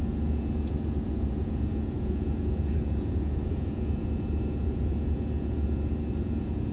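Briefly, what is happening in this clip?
Steady cabin drone of an Airbus A320's turbofan engines climbing after takeoff, heard inside the cabin at a window seat beside the engine: a deep, even rumble with a few faint, steady whining tones above it.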